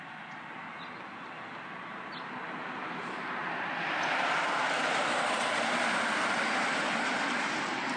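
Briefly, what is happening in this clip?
Road traffic: cars passing one after another, the rush of tyres and engines swelling as each goes by and fading again.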